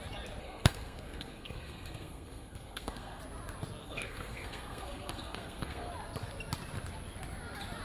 National Taiwan University, Taipei City - Next to the volleyball court
Next to the volleyball court
Da’an District, Taipei City, Taiwan, 25 July